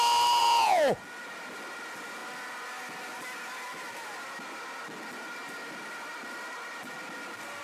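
A man's long, high, steady-pitched shout that falls away about half a second in: the commentator's drawn-out cry as a penalty goes in. It is followed by a steady background din of the broadcast, with faint held tones in it.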